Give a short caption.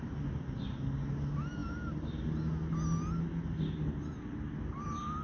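Grey stray kitten mewing.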